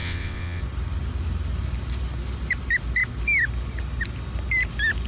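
Three-week-old puppies whimpering: a run of short, high squeaks that starts about halfway through.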